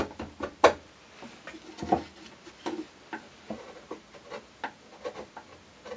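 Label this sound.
chisel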